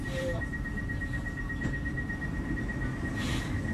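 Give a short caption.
Stockholm X60B commuter train's door-closing warning.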